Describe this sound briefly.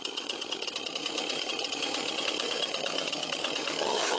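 Stihl Farm Boss two-stroke chainsaw being pull-started: several quick pulls of the starter cord.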